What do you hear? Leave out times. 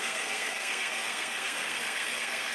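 Engine lathe running under load as a carbide tool takes a light facing cut across a spinning iron part: a steady cutting hiss over the machine's running hum.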